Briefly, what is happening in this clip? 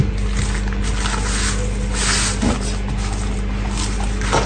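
Ready-rolled puff pastry being unrolled from its baking paper by hand: soft paper rustling and a couple of small ticks.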